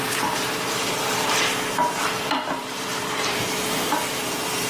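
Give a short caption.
Wooden spoon stirring spinach into chickpeas and tomato sauce in a stainless steel pan, with a faint sizzle and several light knocks of the spoon against the pan as the spinach wilts.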